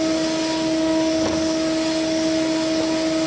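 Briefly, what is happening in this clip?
CNC milling machine spindle driving an end mill through a metal workpiece: a steady whine that holds one pitch throughout, under a cutting hiss that swells and fades in patches as the cutter works.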